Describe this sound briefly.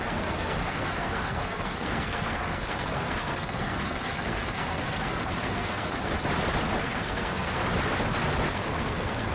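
Heavy hail pelting a swimming pool and concrete patio: a loud, dense roar of countless hailstone impacts with sharp cracks.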